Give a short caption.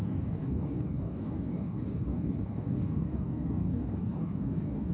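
Airliner's jet engines and rushing air heard from inside the cabin during the climb after takeoff: a loud, steady, deep noise.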